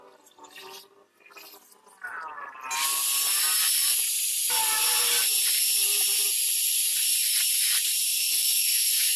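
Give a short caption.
Small metal lathe turning a metal part.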